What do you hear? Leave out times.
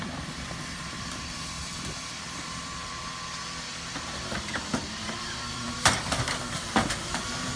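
CNG rear-load garbage truck (MRU/Ez-Pack Goliath): its engine note falls as it slows past.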